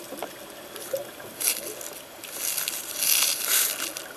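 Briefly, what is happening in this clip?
A diver breathing through a scuba regulator underwater.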